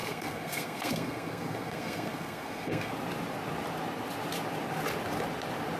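Hands unpacking a doorbell kit's cardboard and plastic packaging: a couple of sharp clicks, about half a second in and again about two and a half seconds in, over steady background noise.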